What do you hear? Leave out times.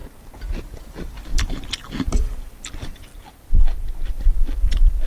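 Cold noodles slurped up out of broth in four long slurps, with quieter chewing between them.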